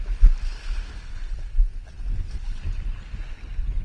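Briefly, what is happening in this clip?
Strong gusty wind buffeting the camera microphone in a low rumble, over the hiss of surf washing up the beach.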